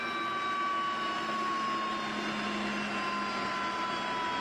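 Garrett GTCP85 gas-turbine APU running: a loud steady rush of exhaust and intake air with a high turbine whine that drifts slowly lower in pitch.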